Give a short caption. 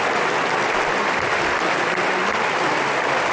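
A large assembly applauding steadily.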